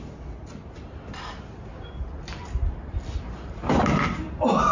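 Century-old hand-lever bench shear cutting through 1/16-inch steel sheet: light metal clicks while the sheet is set in the blades, then a loud shearing snap with metallic ringing about four seconds in as the lever is pulled down, followed by a short falling tone.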